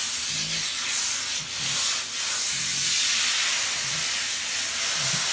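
Handheld pet grooming tool running against a cat's fur with a steady hiss.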